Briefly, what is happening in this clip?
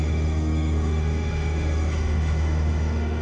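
Cessna 172S's Lycoming IO-360 four-cylinder engine running steadily at power.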